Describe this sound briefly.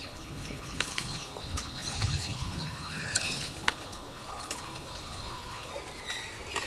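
A metal spoon clinking and scraping in a ceramic bowl, with a leaf being handled and folded into a wrapper; several separate sharp clicks.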